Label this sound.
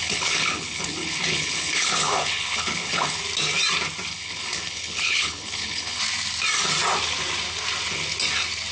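spatula stirring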